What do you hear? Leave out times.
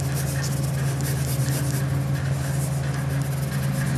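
Graphite pencil shading on paper: many faint, quick strokes, over a low steady hum.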